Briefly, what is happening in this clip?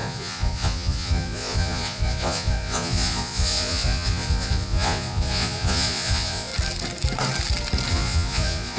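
A metal spoon stirring and mashing boiled potato into a chicken and onion mixture in a metal pan, with frequent scrapes and clicks against the pan over a steady low sizzle from the low flame.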